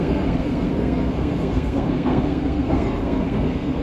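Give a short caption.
Moscow metro train running at speed between stations, heard from inside the carriage: a steady, loud rumble of wheels and running gear on the track, with a constant hum underneath.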